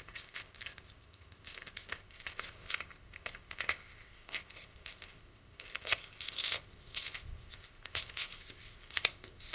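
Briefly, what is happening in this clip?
A cardboard toy box being handled and opened.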